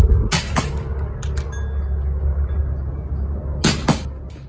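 CO2-powered airsoft Schofield Model 3 revolver firing two shots about three seconds apart, each a sharp crack followed a quarter second later by a second crack. Lighter clicks sound in between.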